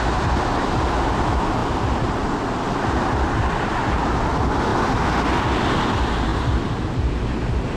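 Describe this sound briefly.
Ocean surf breaking and washing up the beach in repeated surges, with wind rumbling on the microphone.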